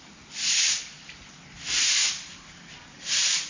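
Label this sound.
animal call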